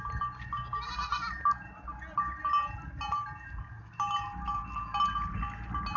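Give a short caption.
A herd of goats on the move, with many short goat bleats repeating over a low rumble.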